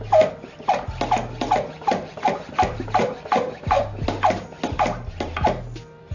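Hand pump on a Motive Power Bleeder worked in quick strokes, about two to three a second, each stroke a short sound that falls in pitch, building pressure in the brake fluid reservoir toward 15 psi. The pumping pauses briefly near the end, then starts again.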